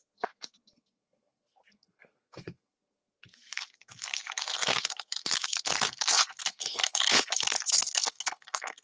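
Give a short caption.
Foil wrapper of a Topps Chrome baseball card pack crinkling and tearing as it is ripped open by hand.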